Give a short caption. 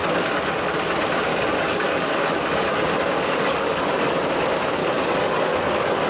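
Road roller's diesel engine running steadily with a fast, rattling knock.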